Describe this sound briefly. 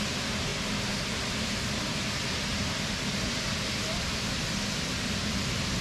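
Chicken pieces deep-frying in a large wok of bubbling oil: a loud, steady sizzle.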